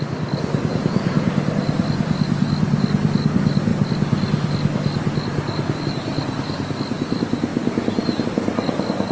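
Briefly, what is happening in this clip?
A low mechanical drone pulsing rapidly and evenly, rising and falling slightly in strength.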